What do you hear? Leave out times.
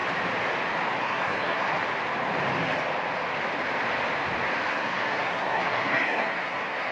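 Indian Railways express train running through a station at speed.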